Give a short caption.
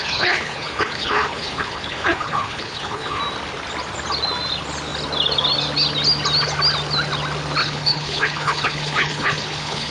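Mallard ducks calling, ducklings and their mother: many short, sharp calls scattered throughout, over a faint low hum.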